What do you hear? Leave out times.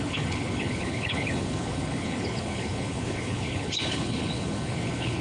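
Wild birds chirping intermittently.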